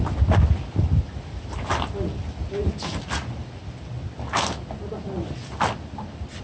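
Water flicked by hand from a bucket, splashing onto a banana leaf and the paving in a string of short separate splashes about once a second, after a few low knocks near the start.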